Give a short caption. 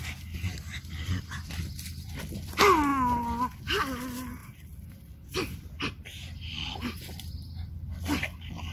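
Pug whining while it plays rough.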